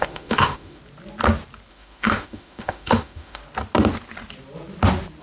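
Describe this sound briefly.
Fingertips poking and patting slime on a hard tabletop: irregular sharp, sticky taps and squishes, about eight to ten of them.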